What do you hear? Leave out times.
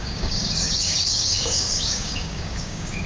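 Steady background noise with a low hum, broken several times by short bursts of high, rapid bird chirping.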